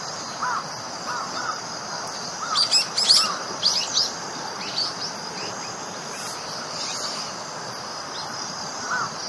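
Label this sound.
birds and insects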